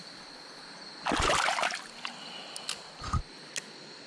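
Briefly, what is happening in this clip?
A hand-held fish let go into a shallow creek.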